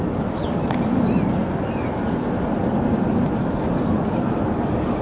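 Steady low outdoor rumble with small birds chirping briefly a few times over it, and a single sharp click about a second in.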